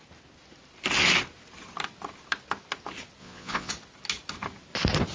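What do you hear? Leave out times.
A short rustle.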